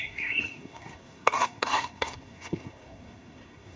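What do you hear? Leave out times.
Kitchen knife slicing green peppers and tomatoes on a wooden cutting board: runs of short taps.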